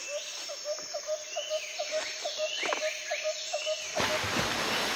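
A bird calling: short repeated notes about four a second, with a few higher rising whistles among them. About four seconds in, a steady hiss of noise comes in and carries on.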